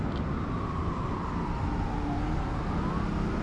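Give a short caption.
Fireworks going off in the distance.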